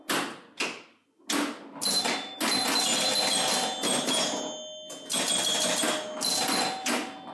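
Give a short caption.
The 1975 Gottlieb Pin Up electro-mechanical pinball machine in play: rapid clacking of flippers, bumpers and stepping score reels in busy clusters. Over them ring the scoring chimes as points are made. A few short lulls break the run.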